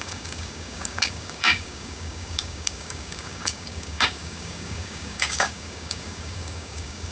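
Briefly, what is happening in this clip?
Small plastic lipstick-shaped pots being handled and their caps pulled off: a dozen or so scattered sharp plastic clicks and snaps.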